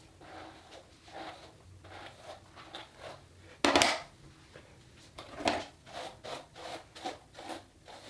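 A hairbrush and hands rubbing through long hair: a run of short brushing swishes about two a second, with two louder, sharper sounds about three and a half and five and a half seconds in.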